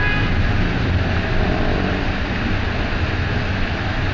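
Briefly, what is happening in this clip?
Steady rush of storm rain and wind with a deep low rumble.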